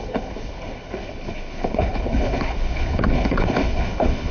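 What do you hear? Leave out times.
Hands reconnecting a hose and handling engine-bay parts.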